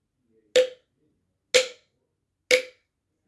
Sound effects > Objects / House appliances
TOONImpt-Samsung Galaxy Smartphone, CU Wood Bonks, Humorous Nicholas Judy TDC
Humorous wood bonks.